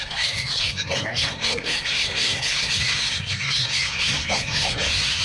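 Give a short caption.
A flock of monk parakeets squawking and chattering: a dense, continuous din of many overlapping shrill calls.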